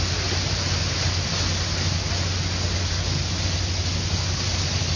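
Steady low drone of a river cruise boat's engine, with the rush of its churning wake.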